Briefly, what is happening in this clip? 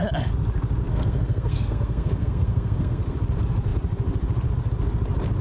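Motor scooter running while ridden over a rough, rutted dirt trail: a steady low rumble of engine and wind on the microphone, with a few small knocks from the bumps.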